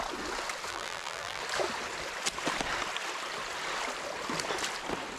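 Creek water rushing steadily through a freshly breached beaver dam, with a few light knocks and clicks scattered through it.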